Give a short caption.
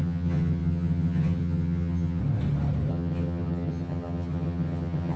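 Roadside traffic: a steady low engine hum with faint voices and a few light clicks.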